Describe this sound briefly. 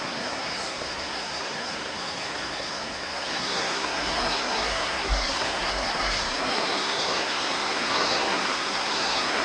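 Shallow mountain stream running over rocks, a steady rush of water.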